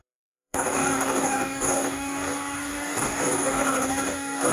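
Electric hand mixer running at a steady pitch, its beaters whirring through cake batter in a glass bowl. It starts just under a second in, after a brief silence.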